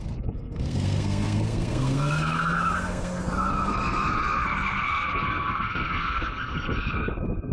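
A car drifting on asphalt. About half a second in, the engine revs up and holds high, and the tyres squeal for about five seconds, breaking off briefly once and stopping near the end.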